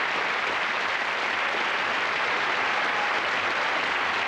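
Television studio audience applauding steadily.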